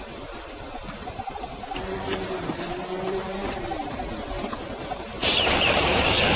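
Insects chirring: a steady, high, pulsing buzz. About five and a half seconds in it cuts abruptly to a louder, steady rushing noise, with higher chirps above it.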